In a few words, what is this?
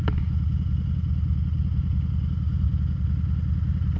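motorcycle engine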